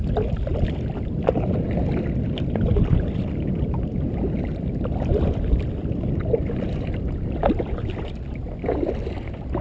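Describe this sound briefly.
Water sloshing and lapping against a Native Ultimate kayak's hull as it is paddled.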